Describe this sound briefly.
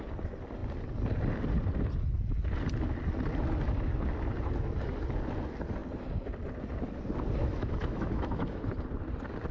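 Specialized Turbo Levo electric mountain bike descending a rough trail at speed: wind buffeting the microphone over a steady rumble of tyres on the ground, with many sharp knocks and clatters from the bike over stones and roots.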